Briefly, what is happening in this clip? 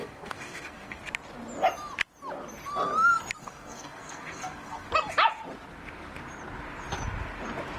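Bernese mountain dog puppies yipping and barking.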